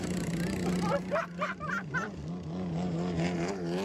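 Turbocharged diesel engine of a longtail boat running loud and steady, its pitch wavering up and down in the second half.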